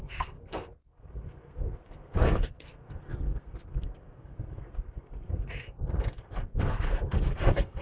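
Inside a semi-truck cab while driving: a steady low engine and road rumble, with knocks and rattles from the cab. The loudest knock comes about two seconds in, and the rattles get busier near the end.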